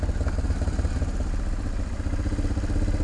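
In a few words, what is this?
motorcycle engine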